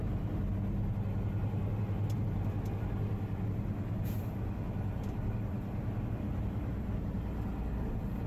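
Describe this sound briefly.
1988 Mercedes-Benz Unimog's diesel engine running steadily as the truck drives forward in third gear, heard from inside the cab.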